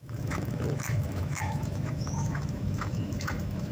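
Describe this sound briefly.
Kittens chewing and smacking on sticky steamed shark meat in a metal bowl: faint, irregular wet clicks.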